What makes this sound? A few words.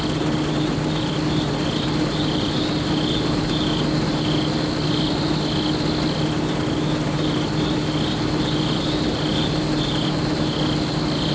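crickets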